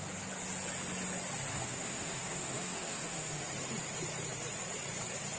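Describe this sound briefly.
Steady ambience of a small muddy stream: an even hiss of running water, with a steady high whine and a low hum that wavers in pitch.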